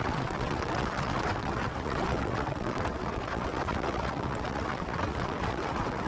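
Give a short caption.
A car engine running.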